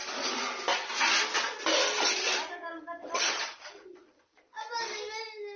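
A child talking, with clinks and scrapes of steel dishes as hands work flour dough in a steel bowl. There is a brief lull in the middle.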